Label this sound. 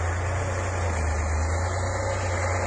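SUV engine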